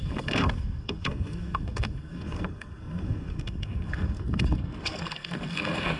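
Low rumbling water and wind noise around a kayak on the ocean, with scattered sharp clicks and knocks from fishing gear being handled.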